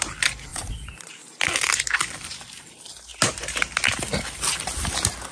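Dry bamboo leaves and twigs crackling and crunching in several short bursts as a gloved hand pushes in among the stems of a bamboo clump.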